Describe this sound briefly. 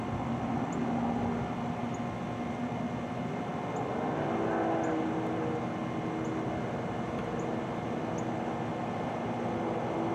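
Diesel engine of a skid-steer loader running steadily.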